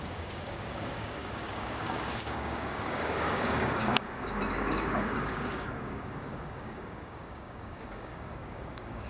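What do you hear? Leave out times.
Road traffic passing on a nearby street.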